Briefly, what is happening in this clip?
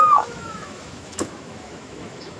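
Local zebra dove (perkutut) cooing.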